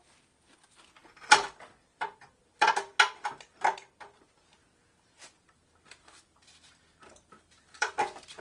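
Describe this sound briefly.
Hand tools working bolts between a transaxle and engine block: irregular clusters of metallic clicks and clinks, with quicker runs of ticking at times, as a wrench and socket turn the fasteners.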